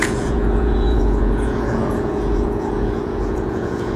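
Steady mechanical hum, with several even tones held constant over a low rumble, and a short click just after the start.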